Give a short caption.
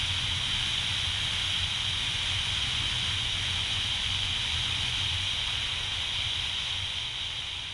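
Motorcycle riding along at road speed: the engine runs steadily under a heavy rush of wind on the mic.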